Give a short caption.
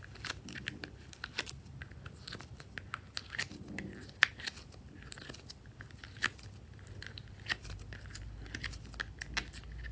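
Small plastic slime containers being handled and opened, and soft purple slime being pulled out of them and torn and stretched by hand: a run of irregular sharp clicks and crackles.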